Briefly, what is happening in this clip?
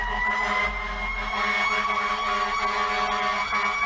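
Fire engine siren wailing, heard from inside the cab.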